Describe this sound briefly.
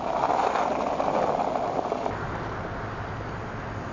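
Traffic noise from cars moving and queuing at a busy gas station.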